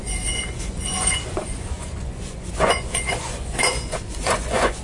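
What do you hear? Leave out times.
Metal tools and parts clinking against a truck gearbox's bell housing and clutch linkage: light, irregular metallic clinks, some ringing briefly, over a steady low hum.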